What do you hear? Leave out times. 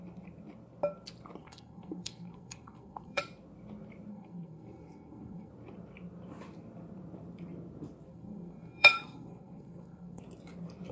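Metal eating utensil clinking and tapping against a dish while vegetables are scooped up: a dozen or so sharp, short clinks spread unevenly.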